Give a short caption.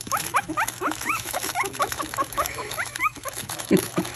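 Young Havanese puppies squeaking and whimpering in quick runs of short rising cries, with the crinkle toy rustling under them as they crawl over it.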